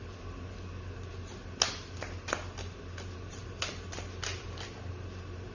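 A deck of cards being shuffled by hand: a quick, irregular run of sharp card snaps and clicks starting about one and a half seconds in and dying away shortly before the end, the first snap the loudest.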